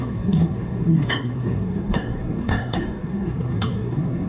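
A metal spoon or fork clinking and scraping against bowls in a few scattered, irregular taps, as cooked minced beef is scraped into a glass bowl of beaten eggs and stirred in.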